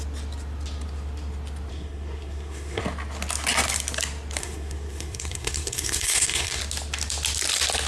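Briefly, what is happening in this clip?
A foil trading-card pack wrapper torn open and crinkled by hand.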